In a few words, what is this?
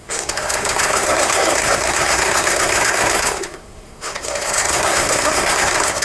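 sewing machine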